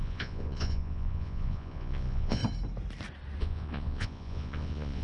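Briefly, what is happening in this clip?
Fishing boat under way at sea, with a steady low engine rumble and water washing along the hull.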